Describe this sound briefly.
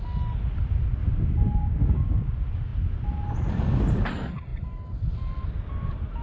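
Wind rushing over the microphone in paraglider flight.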